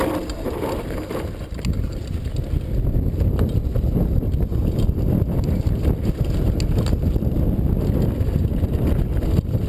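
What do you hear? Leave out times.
Wind buffeting the microphone of a downhill mountain bike run, over the steady sound of tyres on a dirt and gravel trail, with scattered sharp clicks and knocks from the bike rattling over bumps.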